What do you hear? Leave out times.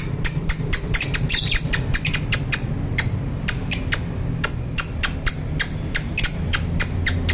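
Caged lovebirds chirping.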